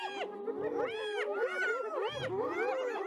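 A group of spotted hyenas calling together: many short overlapping whoops that rise and fall in pitch, over one steadier held call.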